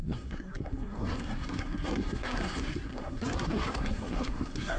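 Sea water lapping and slapping against the hull of a sit-on-top fishing kayak, with irregular small knocks and wind rumbling on the microphone.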